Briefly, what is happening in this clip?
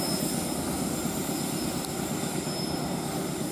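A freight train hauled by a diesel locomotive running by: a steady engine and rolling rumble that slowly grows fainter.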